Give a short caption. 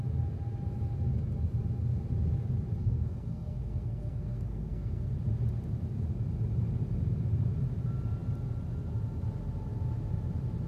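Steady low rumble of a car driving, heard from inside the cabin.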